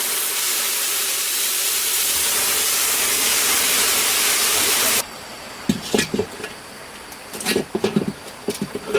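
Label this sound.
sizzling oil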